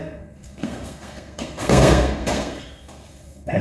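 A single loud thump about two seconds in, a sharp impact with a short ringing tail.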